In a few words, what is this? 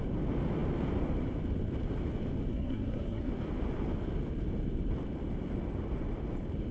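wind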